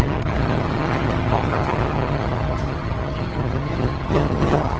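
Box truck engine running as the truck pulls away and drives off, its low hum slowly easing in loudness. A brief louder surge comes about four seconds in.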